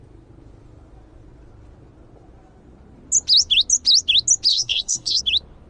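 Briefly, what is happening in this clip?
Cinereous tit (gelatik batu) singing.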